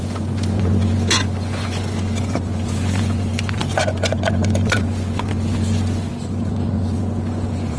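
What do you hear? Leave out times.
A few clinks and knocks over a steady low hum as soup is ladled into a glass blender jar.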